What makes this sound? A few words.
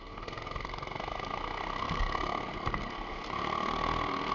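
go-kart engine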